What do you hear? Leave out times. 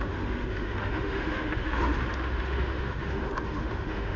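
Kugoo M4 Pro electric scooter being ridden over rough ground: a steady rumble with the front spring suspension creaking and clicking now and then, which is normal for its springs.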